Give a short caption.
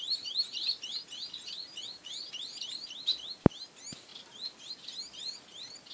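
Caged white society finches.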